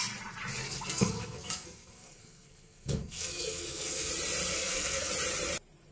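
Metal spatula scraping and knocking in a steel kadai while the prawn fry is moved, over a hiss of the masala sizzling in the hot pan. The hiss stops abruptly about five and a half seconds in.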